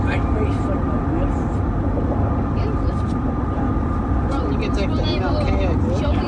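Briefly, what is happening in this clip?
Steady low rumble of a car's cabin on the move, with muffled voices coming and going over it.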